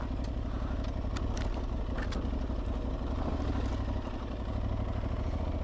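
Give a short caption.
Aprilia Tuareg 660's parallel-twin engine running steadily as the motorcycle rides slowly along a dirt trail, with a few scattered sharp clicks.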